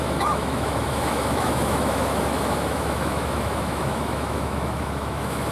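Surf washing on the shore, with wind on the microphone. It makes a steady, even rushing noise.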